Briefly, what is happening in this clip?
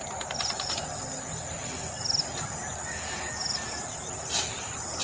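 Sickle (karet) strokes slicing through grass stems.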